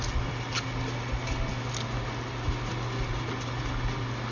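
Wooden spoon pushing cabbage leaves down into a stainless steel pot of broth: soft scattered clicks and rustles of leaves and spoon against the pot, over a steady low hum.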